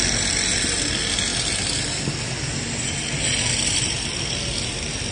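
Steady outdoor city ambience: a constant low hum of distant traffic, with no single clear event standing out.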